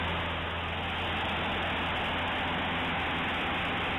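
Cessna 152's four-cylinder Lycoming O-235 engine and propeller droning steadily in flight, heard inside the cabin together with a heavy rush of airflow noise.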